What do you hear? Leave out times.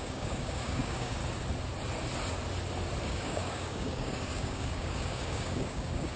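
Motorboat running at speed: water rushing and spraying along the hull with wind noise.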